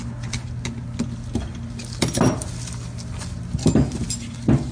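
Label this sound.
pliers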